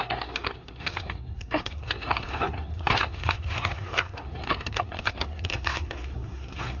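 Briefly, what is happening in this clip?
Plastic wrappers, dry leaves and crushed aluminum cans crinkling and crackling as a rubber-gloved hand rummages through a litter pile. The sound is a dense, irregular run of crunches and rustles.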